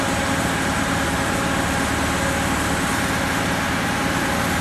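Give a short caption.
Diesel engine of heavy pile-driving equipment running steadily at a constant speed, a loud, unchanging drone with several held tones.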